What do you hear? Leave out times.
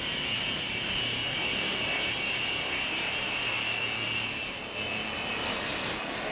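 McDonnell Douglas YC-15's four jet engines running with a steady high whine over a rushing noise as the STOL transport rolls along the runway.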